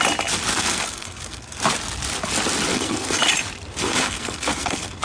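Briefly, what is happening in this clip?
Plastic trash bags crinkling and rustling as a bin of discarded household goods is rummaged through, with glassware clinking sharply against other items several times.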